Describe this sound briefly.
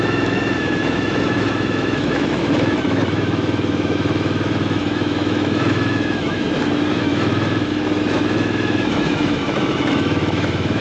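Suzuki V-Strom motorcycle engine running steadily on the move, its pitch drifting gently up and down as speed changes.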